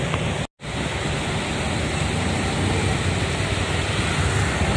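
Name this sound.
traffic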